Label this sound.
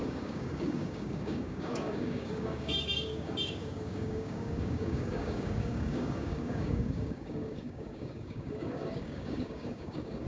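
traffic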